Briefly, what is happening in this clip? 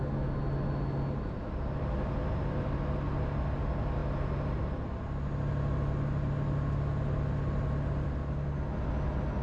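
In-cab drone of a Ford F350's 7.3-litre turbo-diesel V8 cruising at highway speed, with steady tyre and road noise. The low engine hum shifts a few times along the way.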